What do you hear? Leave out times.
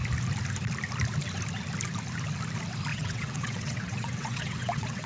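Small forest stream flowing over rocks: a steady low rush of water with faint scattered ticks of trickling.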